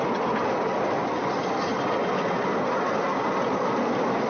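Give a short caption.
Miniature ride-on steam train running steadily, heard from a passenger carriage: a constant rumble and clatter of small wheels on the track, with a few brief high-pitched noises now and then.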